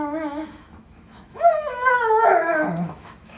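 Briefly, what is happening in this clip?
A large black dog whining in long, high, wavering cries, about four bouts in a row, excited as its owner comes in the door.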